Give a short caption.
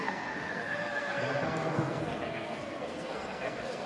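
A kendo bout in a reverberant hall: the fencers' shouts (kiai) and voices.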